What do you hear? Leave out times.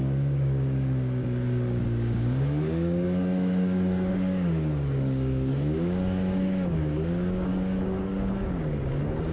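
Jet ski engine accelerating away and running at speed, its pitch rising and falling several times with the throttle, over a steady hiss.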